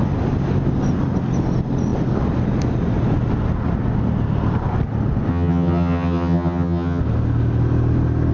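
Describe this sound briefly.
Sinnis Outlaw 125cc motorcycle engine running steadily while riding at road speed, its note drifting slowly in pitch, under a constant rush of wind and road noise.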